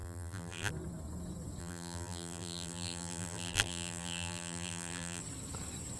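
Steady high-pitched insect chirping, with one sharp crack nearly four seconds in from a PCP air rifle firing, and a fainter click about a second in.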